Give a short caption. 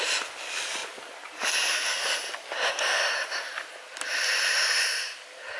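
A walker's breathing close to the microphone.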